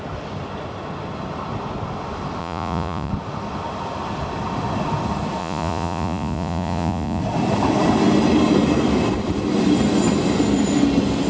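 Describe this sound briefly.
Roslagsbanan X10p electric multiple unit passing over a level crossing.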